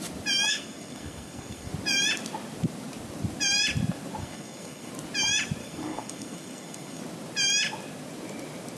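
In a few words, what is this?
magpie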